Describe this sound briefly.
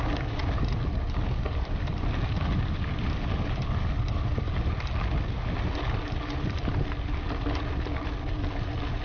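Wind buffeting a helmet or handlebar camera's microphone while a mountain bike rolls along a gravel dirt road, its tyres crunching on loose stones, with a steady low hum underneath.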